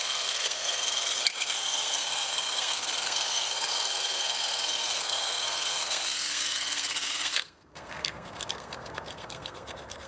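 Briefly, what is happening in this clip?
Makita cordless drill spinning a wire wheel brush against a Honda B-series engine block: a steady whine with grinding.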